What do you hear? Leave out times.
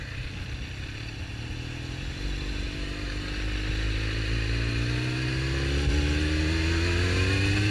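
Suzuki GSX-R750 inline-four engine pulling away through the gears.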